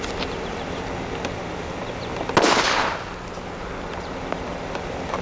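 One sharp firecracker bang about halfway through, dying away over about half a second, with a few faint small ticks around it.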